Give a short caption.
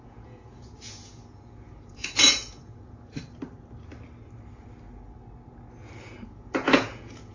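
Small metallic clicks and clinks as a Nokia 6700 classic's steel battery cover is taken off and its battery removed.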